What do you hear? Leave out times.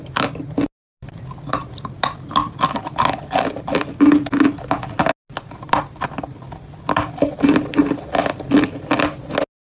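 Close-miked chewing and crunching of a crumbly pale dessert block: rapid crisp crunches and wet mouth clicks. The sound is cut off abruptly several times.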